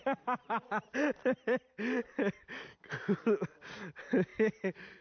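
A man laughing in a quick run of short, voiced bursts, then more broken laughter.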